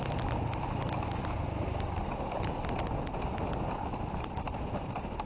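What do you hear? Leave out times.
Off-road vehicle engine running as it drives a rough dirt trail, with many small knocks and rattles from the bumpy ground; the sound eases gradually quieter.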